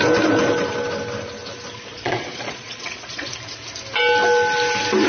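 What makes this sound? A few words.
frying onions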